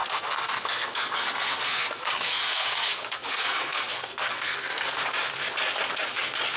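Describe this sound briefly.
Scissors cutting steadily through a large paper plan sheet: a long run of quick snips and the blades rasping through the paper.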